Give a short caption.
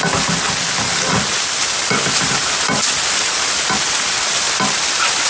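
Egg-and-sausage batter patties frying in a pan with a faint steady sizzle. Frequent sharp clicks and taps come over it.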